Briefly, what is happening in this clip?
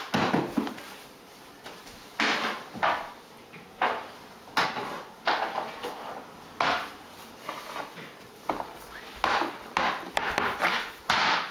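Hockey stick blade knocking and tapping on a hardwood floor in quick clusters of hits with short pauses between them, as someone stickhandles indoors.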